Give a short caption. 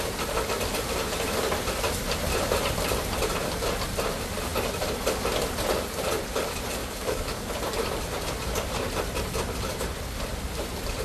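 Steady rain, with many separate drops striking close by.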